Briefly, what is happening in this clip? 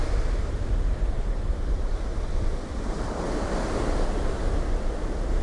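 Ocean surf rushing onto a sandy beach, swelling louder each time a wave breaks, with wind buffeting the microphone in a steady low rumble.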